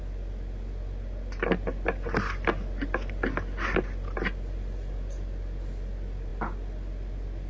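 Clothes being handled on a plastic hanger: a quick run of clicks and rustles for about three seconds, then one more tap, over a steady low hum.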